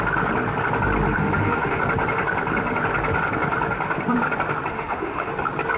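VéloSoleX moped's small two-stroke engine running with a steady, rapid buzz.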